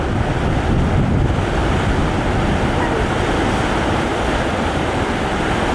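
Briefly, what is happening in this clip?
Loud, steady rush of water churning in the slip under the SS Badger's stern.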